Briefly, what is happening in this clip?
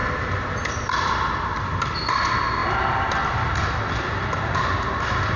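Pickleball rally: sharp pops of paddles striking the plastic ball.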